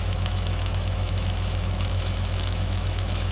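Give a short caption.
A stick welding arc crackling steadily as a 1/8-inch electrode burns in on light gauge steel, with a steady low hum underneath.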